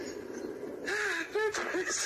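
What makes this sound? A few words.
laughter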